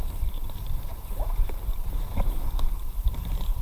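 Paddles working an inflatable boat along a brook: several short splashes and knocks as the blades dip into the water, over a constant low rumble at the microphone.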